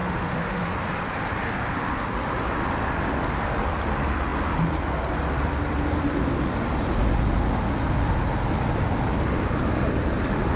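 Steady road-traffic noise, with the low rumble of a passing vehicle about two-thirds of the way through.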